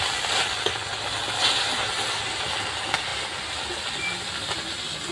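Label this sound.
frying food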